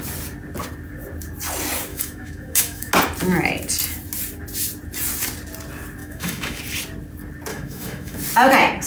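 Blue painter's tape being pulled and torn, with kraft paper rustling as it is handled. A sharp click a little under three and a half seconds in.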